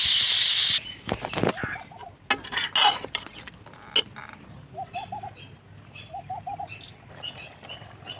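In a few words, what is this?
pressure cooker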